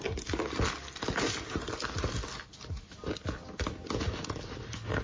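Handling noise from a Louis Vuitton monogram canvas toiletry pouch being held open: irregular rustling and crinkling of the coated canvas, its zip and a plastic bag inside it.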